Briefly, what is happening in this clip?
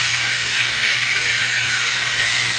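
Small battery-powered TrackMaster toy train motor and plastic gears running steadily, a continuous whirring hiss over a low hum.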